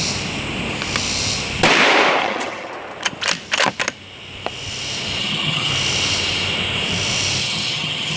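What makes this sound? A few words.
rifle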